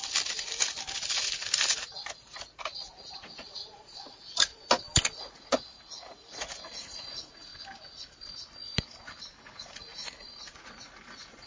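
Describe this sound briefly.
Light clinks and taps of metal kitchenware around a pot of noodles on a gas stove, including a lid being set on the pot.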